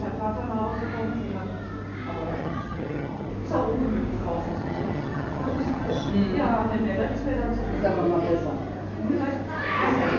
gelsenkirchen-horst, markenstrasse - gelsenkirchen-horst, horster café